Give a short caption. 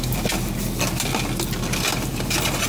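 Steady low hum of a car running, heard from inside the cabin.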